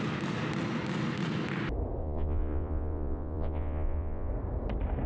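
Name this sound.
basketball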